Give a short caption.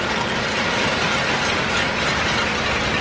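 Cacerolazo: many pots and pans being banged across the city at once, merging into a dense, continuous metallic clatter.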